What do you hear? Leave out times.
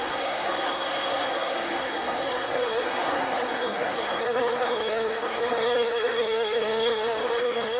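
Corded upright vacuum cleaner running on carpet: a steady motor sound holding one pitch, swelling slightly in level as it is pushed back and forth.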